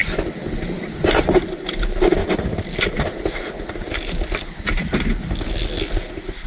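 Spinning fishing reel being handled and cranked, its gears clicking and whirring in short runs, with a sharp knock about one and a half seconds in.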